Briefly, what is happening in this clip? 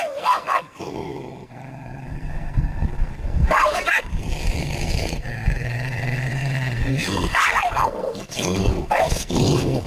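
A dog growling and barking.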